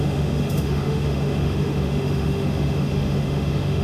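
Steady low background hum with a constant noise floor, and one faint click about two-thirds of a second in.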